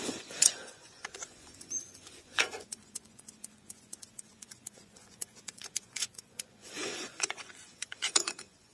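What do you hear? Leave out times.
Irregular small metal clicks, taps and scrapes of hand tools and a hook pick working on the selector lever and selector shaft of a ZF 5HP24 automatic gearbox.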